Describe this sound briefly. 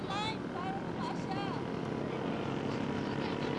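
Outdoor background voices.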